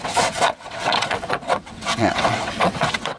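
Plastic tow eye cover being pressed and worked into a Range Rover Sport's front bumper: a string of sharp plastic clicks and knocks with rubbing and scraping as the cover resists going into place.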